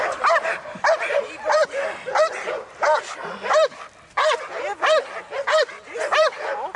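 Belgian Malinois barking at a decoy threatening it with a stick in protection (bite-work) training: a steady run of evenly spaced barks, about one every two-thirds of a second, a dozen or so in all.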